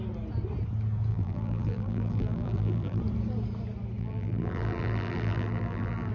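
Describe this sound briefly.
A steady, unchanging engine hum.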